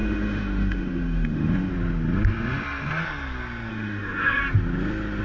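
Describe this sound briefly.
Turbocharged Arctic Cat M8 snowmobile's two-stroke engine revving up and down again and again as it works through deep snow.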